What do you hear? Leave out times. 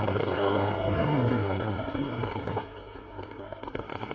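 1939 Mende Super MS216-W valve radio being tuned across the band.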